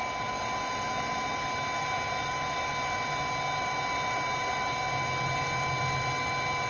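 Steady fan whir from a running BGA rework station, an even rushing noise with a constant thin high whine over it.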